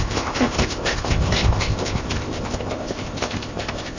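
Ore-processing machinery at a uranium mine plant running, a rapid, dense clattering and rattling over a low rumble.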